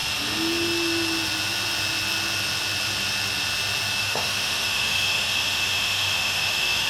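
Holy Stone HS110D quadcopter's small motors spinning its propellers at idle while it sits on the ground, a steady high-pitched whine over a low hum, during a test run after a propeller blade was replaced. A faint click comes about four seconds in.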